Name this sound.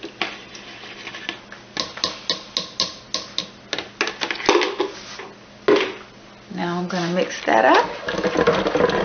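stick blender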